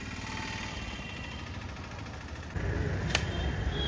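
Low steady outdoor rumble that grows louder about two and a half seconds in, with one sharp firecracker crack a little after.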